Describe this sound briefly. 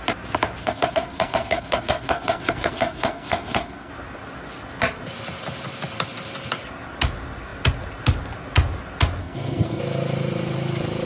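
A kitchen knife chopping onion and garlic on a cutting board.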